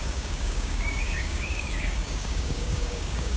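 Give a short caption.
Steady low rumble and hiss of background noise.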